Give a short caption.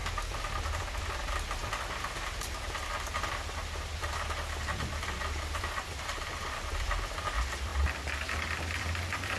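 Steady rain, a dense patter of drops on leaves and wet surfaces, with a low rumble underneath.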